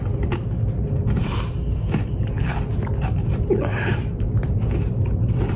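Biting into and chewing a freeze-dried ice cream sandwich: a run of irregular, crisp crunches. It is crunchy, not soft like a frozen one.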